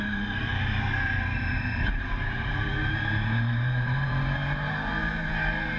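Onboard sound of a Triumph Daytona sport bike's engine running hard at speed on a race track. There is a brief break about two seconds in, and the engine note then climbs slowly for a second or so.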